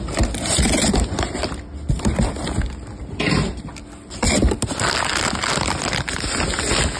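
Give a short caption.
Bubble wrap and plastic packaging crinkling and rustling as it is pulled off an item by hand, with the scraping and knocking of a cardboard box being handled.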